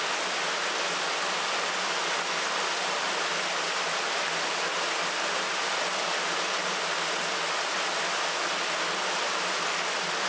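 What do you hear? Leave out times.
Water rushing through a sewer channel: a steady, unbroken rush of flowing water.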